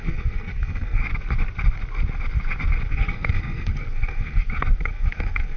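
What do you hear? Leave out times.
Mountain bike riding over a rough grass-and-dirt track, a steady rumble with scattered small knocks and rattles from the bike, under wind buffeting the microphone.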